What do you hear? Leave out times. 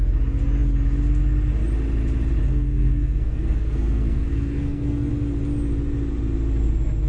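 Inside a MAZ-203 city bus under way: a steady low engine drone with a whine from the drivetrain.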